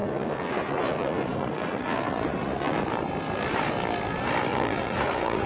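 Raptor 90 radio-controlled model helicopter in flight, its nitro engine and rotor running continuously. From about the middle on, the sound swells and fades in quick repeated pulses.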